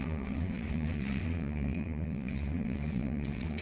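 Steady low hum and rumble of background room noise, even throughout with no distinct events.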